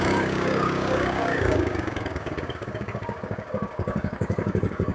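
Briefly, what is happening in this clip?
6.5 HP GX200-type single-cylinder four-stroke gasoline engine running steadily at speed.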